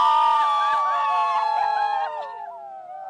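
Several women's voices crying out together in one long, high, loud shout. It holds for about three seconds, then the voices slide downward and break off just before the end.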